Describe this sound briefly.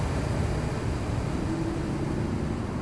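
Steady rushing road-traffic noise that slowly fades away.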